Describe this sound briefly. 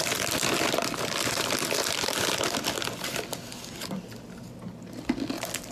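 A crinkly pretzel-pieces snack bag rustling and crackling as it is handled and a hand rummages inside.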